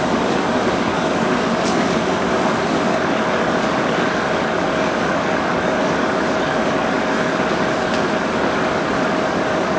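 Steady drone of an idling engine, with a constant mid-pitched whine over a low hum that does not change.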